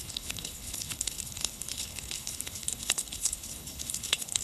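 Minced game-meat patty frying in fat in a steel pan over a small flame: a steady sizzle with many short crackles and pops.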